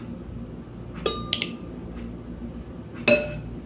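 Metal spoon clinking against glass while scooping jelly: two quick clinks a little over a second in, the first leaving a short ringing tone, and one more about three seconds in.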